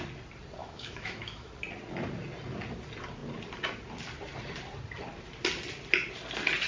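Eating at a table: scattered small clicks and scrapes of plastic forks against foam takeaway trays, with chewing, and a couple of sharper clicks a little past the middle.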